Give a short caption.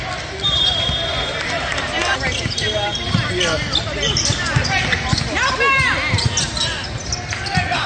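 Basketballs bouncing and sneakers squeaking on a hardwood gym floor during play, with shouts and chatter from players and spectators echoing around a large hall.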